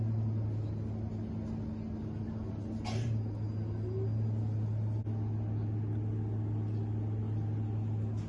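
Scania K230UB bus heard from inside while moving: a loud, steady, low drone from its radiator cooling fan over the engine and road noise, with a short hiss about two and a half seconds in.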